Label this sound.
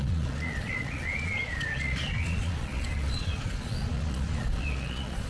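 thunder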